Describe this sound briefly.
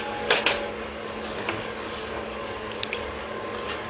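Knife blades scraping and cutting at the worn abrasive cloth flaps of an angle-grinder flap disc, trimming off the worn edge. Irregular rasping strokes and sharp clicks.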